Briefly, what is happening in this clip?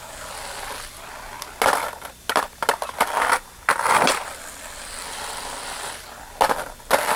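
Skateboard wheels rolling on concrete in repeated swells as the skater rides up and down the walls, with sharp clacks of the board and trucks striking the surface.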